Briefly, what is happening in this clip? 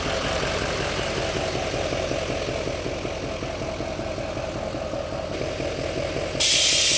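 Lifted diesel pickup's engine running steadily as the truck pulls in and idles.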